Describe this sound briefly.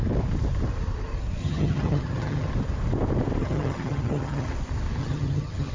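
Wind buffeting the microphone of a rider-mounted camera as a mountain bike descends a packed-dirt trail at speed, with the tyres rolling over the dirt and the bike knocking and rattling over bumps.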